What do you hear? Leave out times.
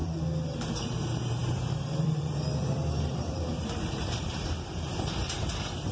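Inside a moving ElDorado National Axess transit bus: its Cummins Westport L9N natural-gas engine and drivetrain drone steadily, with a faint whine that rises and falls. Light rattles and clicks from the cabin fittings come and go.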